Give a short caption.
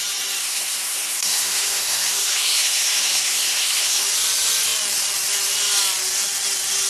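Angle grinder with a sanding disc running against a wooden vase, sanding the wood. A steady whine sits under a dense abrasive hiss; it starts suddenly and dips in pitch a few times as the disc is pressed into the wood.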